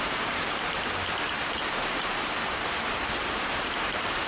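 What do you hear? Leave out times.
Steady, even hiss of outdoor background noise.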